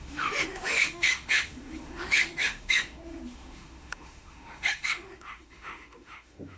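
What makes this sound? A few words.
puppy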